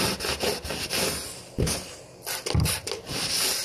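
Wooden board being wiped clean with rubbing strokes, with two short knocks around the middle.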